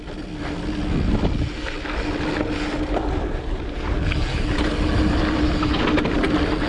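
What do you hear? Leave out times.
Mountain bike rolling along a dirt trail: knobby tyres on the ground, with a steady hum, a heavy low rumble and scattered knocks and rattles from the bike.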